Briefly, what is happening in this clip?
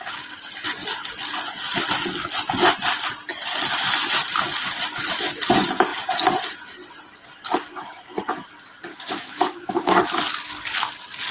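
Crinkling plastic wrapping and rustling cardboard as a packed box is unpacked by hand.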